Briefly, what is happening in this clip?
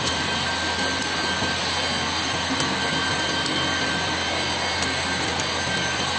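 Steady fan-like machine hum and hiss.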